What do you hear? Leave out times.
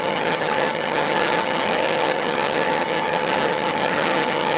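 Fiber laser marking machine deep-engraving a copper plate: a steady hiss of the beam working the metal, with two steady tones running underneath.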